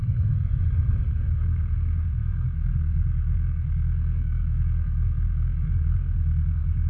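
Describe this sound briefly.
Honda CB1000R's inline-four engine winding down as the bike slows.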